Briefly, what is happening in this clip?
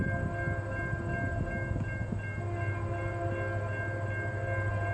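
Distant diesel freight locomotive's air horn sounding long chords for a grade crossing, with short breaks between blasts, growing louder as the train approaches. A steady high ringing tone, typical of the crossing's warning bell, runs underneath.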